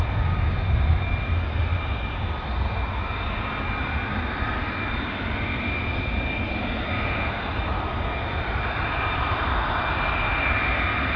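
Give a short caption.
Fighter jet engines running: a steady jet roar with a high whine, its tone sweeping slowly as the aircraft move.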